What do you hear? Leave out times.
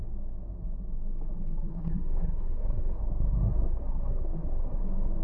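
A car driving along a road: steady engine and road noise.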